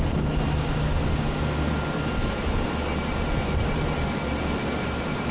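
Air mover (centrifugal carpet-drying fan) running steadily: a constant rushing of air over a low hum, with a faint thin high whine above it.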